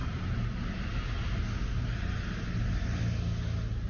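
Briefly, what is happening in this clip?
City road traffic: the steady low rumble of vehicle engines, cars and heavy vehicles such as buses, running close by.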